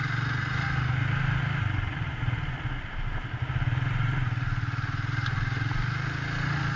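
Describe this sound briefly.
Motorcycle engine running steadily as the bike rides along, its note dipping briefly a few times as the throttle eases off.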